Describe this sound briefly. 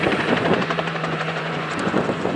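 Helicopter flying, a steady engine and rotor hum with a fine rapid beat.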